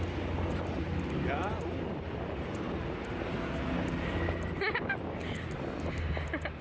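Wind buffeting a handheld camera's microphone outdoors, a steady low rumble.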